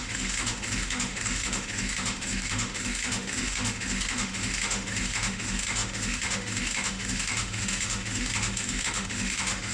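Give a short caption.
Shoe outsole stitching machine running, sewing a double leather sole on with a fast, even mechanical clatter.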